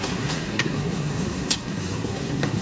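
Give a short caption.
Mouth sounds of chewing fresh pineapple rujak: a handful of short, sharp wet clicks and smacks, scattered irregularly over a steady low background rumble.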